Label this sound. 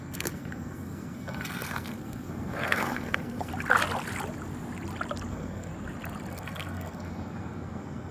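pool water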